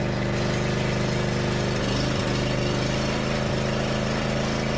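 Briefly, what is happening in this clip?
Briggs & Stratton 20 hp V-twin engine on a John Deere Z335E zero-turn mower running steadily just after starting.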